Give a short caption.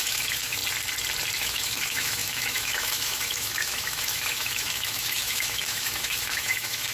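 Breaded pork schnitzels shallow-frying in hot oil in a nonstick pan: a steady sizzle with scattered crackles and pops.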